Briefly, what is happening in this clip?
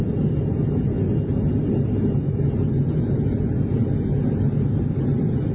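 Steady low drone of a high-wing turboprop airliner's engines, heard from inside the passenger cabin in flight.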